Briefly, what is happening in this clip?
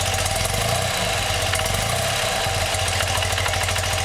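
BMW R100RS air-cooled flat-twin (boxer) engine idling steadily during carburettor adjustment.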